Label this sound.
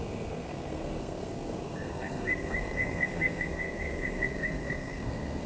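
woodpecker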